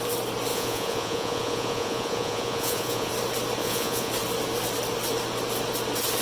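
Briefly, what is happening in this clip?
Small plastic bags of diamond-painting drills crinkling and rustling off and on as they are spread out by hand, over a steady low hum.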